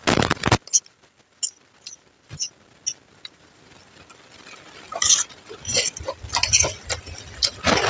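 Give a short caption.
Close-up eating sounds: crisp crunching and clicking of puffed rice (muri) mixed with ghugni, with fingers and a spoon working on a steel plate.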